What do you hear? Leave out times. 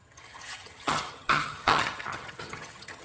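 A hand mixing a soft, sticky paste in a plastic bowl: irregular wet squishing strokes.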